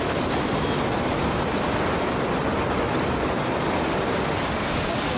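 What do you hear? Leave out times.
Strong typhoon wind blowing across the microphone: a steady rushing noise with no distinct engine tone.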